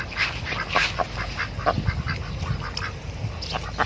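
Ducks quacking, a string of short, repeated calls.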